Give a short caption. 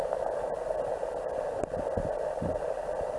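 Steady muffled hiss of recording noise.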